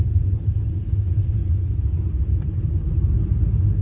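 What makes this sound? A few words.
pickup truck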